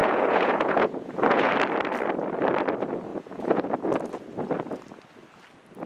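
Wind buffeting the microphone in gusts, loudest in the first few seconds and dying away near the end.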